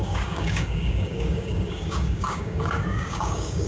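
A few faint clicks and taps of small kitchen containers being handled, over a low steady hum.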